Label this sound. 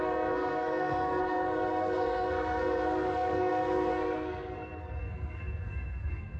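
train horn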